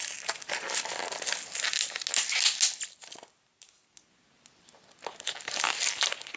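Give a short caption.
Clear plastic packaging crinkling and tearing as it is opened by hand. It comes in irregular bursts.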